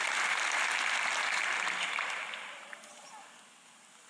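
Large audience applauding, dying away over about three seconds.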